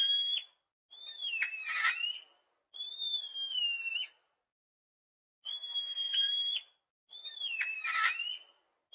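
Emperor tamarin giving high-pitched whistling calls: six calls of about a second each, some steady and some falling in pitch, in two matching sets of three.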